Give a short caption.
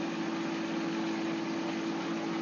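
Aquarium pump running with a steady, unchanging hum and an even hiss of moving water behind it.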